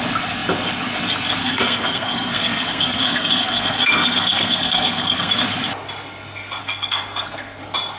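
A metal spoon stirring and scraping around a small ceramic bowl, with light clinks against the sides. The stirring stops about five and a half seconds in, leaving a few faint knocks.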